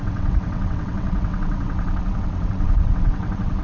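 A steady low motor hum with a rumble underneath and a faint, fast flutter higher up.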